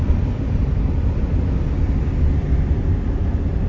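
Steady road noise of a car driving on a freeway, heard from inside the moving car: a low rumble with an even hiss of tyres and wind above it.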